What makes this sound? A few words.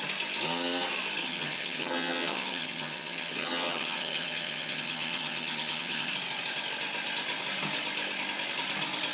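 chainsaw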